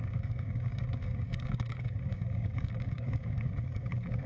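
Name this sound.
vehicle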